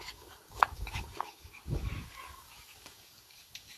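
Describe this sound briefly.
Pomeranian panting, with a few sharp clicks.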